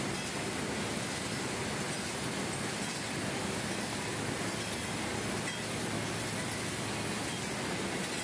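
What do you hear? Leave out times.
Automatic wire mesh welding machine running: a loud, steady mechanical din from its wire feed and welding heads.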